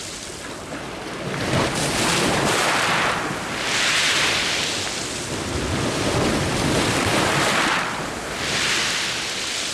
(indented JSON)
{
  "title": "Six-Fours-les-Plages, France - Ile des Embiez",
  "date": "2019-05-30 15:10:00",
  "description": "Ile des Embiez - plage\nambiance\nZOOM H6",
  "latitude": "43.07",
  "longitude": "5.78",
  "altitude": "17",
  "timezone": "Europe/Paris"
}